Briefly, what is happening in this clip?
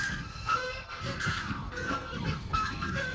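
A large flock of white domestic geese honking, many short calls overlapping without a break.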